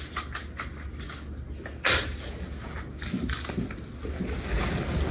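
Spring-cocked BB pistol fired once, a single sharp crack about two seconds in, with light clicks and handling of the gun around it.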